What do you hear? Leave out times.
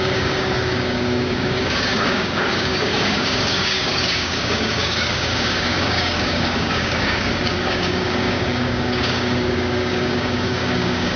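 Hitachi 670 LCH excavator's diesel engine running steadily under load, with scattered cracks and crunching as demolition debris is broken.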